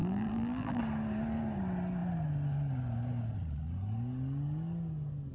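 A motor vehicle engine revving up and easing off: its pitch climbs, sinks low past the middle, then climbs and falls once more.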